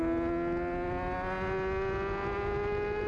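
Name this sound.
motorcycle engine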